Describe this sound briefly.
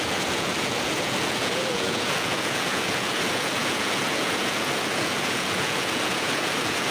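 Steady rushing of a rocky river, with water pouring over a small cascade between boulders.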